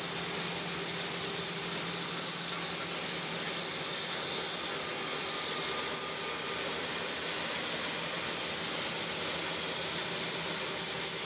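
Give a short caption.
Dronningborg 1250 combine harvester running steadily while harvesting grain. Its engine and threshing machinery make a constant drone with a broad rushing noise over it.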